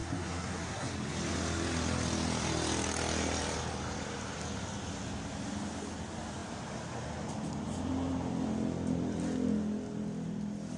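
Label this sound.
vehicle engine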